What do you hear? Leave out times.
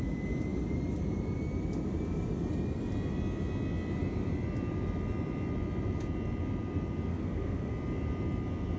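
Airbus A321 jet engines at takeoff thrust during the takeoff roll, heard inside the cabin over the wing.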